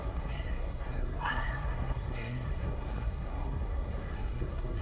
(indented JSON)
{
  "title": "Poznan, Sobieskiego housing complex - among the high apartment blocks",
  "date": "2019-08-11 21:27:00",
  "description": "(binaural recording) quiet summer evening ambience among the high apartment buildings (13 floors) of Sobieskiego housing complex. a group of cheerful teenagers approaching and passing right by the mics. then talking loudly on a nearby playground. ((roland r-07 + luhd PM-01 bins)",
  "latitude": "52.47",
  "longitude": "16.91",
  "altitude": "103",
  "timezone": "Europe/Warsaw"
}